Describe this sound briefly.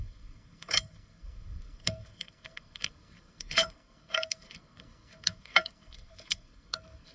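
Metal clicks and clinks of a forked lever-type valve spring compressor being set against the valve spring retainers of a diesel cylinder head. Many of the taps ring briefly.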